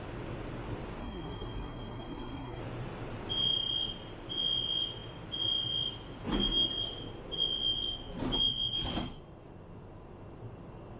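LRT train door-closing warning on a CSR Zhuzhou 'AMY' car: six high beeps about a second apart while the sliding doors close, with heavy thuds as the door panels shut.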